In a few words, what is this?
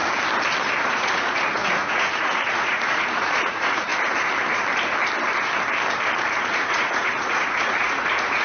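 audience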